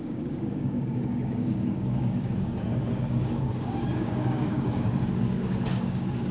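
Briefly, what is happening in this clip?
NASCAR Cup stock car's V8 engine running as the car drives along pit road past the listener.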